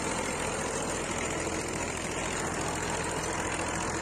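Massey Ferguson tractor's diesel engine running steadily under load, driving a 36-cutter rotavator that tills the soil behind it.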